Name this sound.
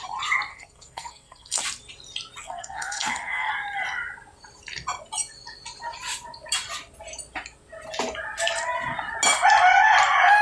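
rooster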